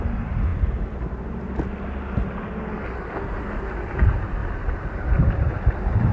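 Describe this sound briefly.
A 2017 Ford Ranger Wildtrak 4WD's engine running steadily at low speed as the truck crawls through muddy, water-filled ruts.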